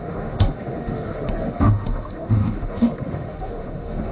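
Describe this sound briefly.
Muffled water noise heard through a submerged camera, steady throughout.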